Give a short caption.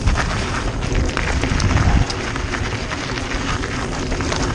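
Mountain bike descending fast over a loose, stony trail: a heavy low rumble of wind on the microphone, with tyres crunching over gravel and many sharp clicks and knocks from stones and the rattling bike.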